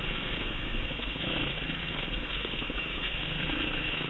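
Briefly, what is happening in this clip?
Dirt bike engine running steadily under way on rough ground, heard from the rider's helmet, with rattles and a few brief knocks from the bike over bumps.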